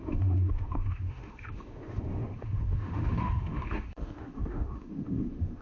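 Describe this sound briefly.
Underwater noise picked up by a spearfisher's camera: water sloshing and gurgling.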